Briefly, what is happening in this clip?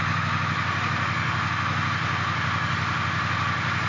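The 1200 cc parallel-twin engine of a 2016 Triumph Thruxton R idles steadily.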